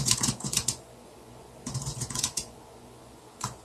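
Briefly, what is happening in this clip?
Typing on a computer keyboard.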